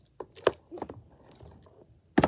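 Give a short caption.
A homemade fidget strip of wooden clothespin halves taped together, handled and flexed: a few scattered light wooden clicks.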